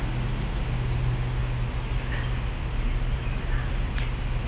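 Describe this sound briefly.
Street ambience: a steady low hum with an even background wash, and a few faint chirps now and then.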